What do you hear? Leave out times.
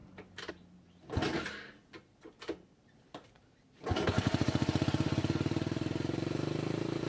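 A few light knocks and clicks.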